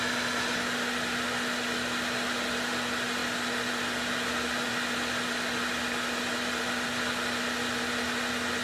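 Blower fan in the handpiece of an 858D hot air rework station running steadily with a low hum, in its cool-down cycle after the gun has been docked: the fan keeps blowing until the heating element has cooled.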